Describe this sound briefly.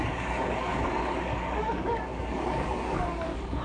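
Indistinct voices talking, with no clear words, over a steady room background.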